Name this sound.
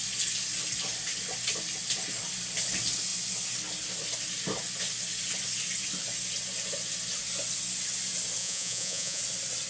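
faucet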